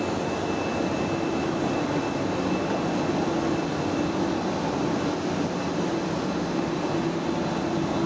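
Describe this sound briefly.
PVC profile extrusion line running in the factory hall.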